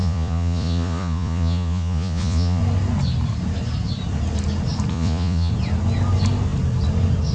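Eurasian tree sparrows chirping: a string of short, high chirps, about one a second, over a steady low hum.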